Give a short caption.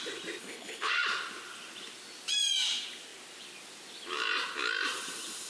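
Wild birds calling in a forest: short calls repeated in loose groups.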